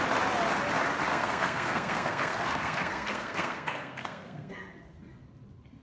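Crowd applauding, a dense clapping that thins out and dies away about four and a half seconds in.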